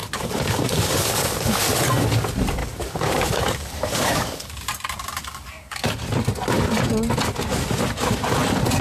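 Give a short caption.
Plastic bags and rubbish rustling and crinkling as they are pushed around with a grabber tool and a gloved hand, in irregular bursts with a few sharp knocks and crackles.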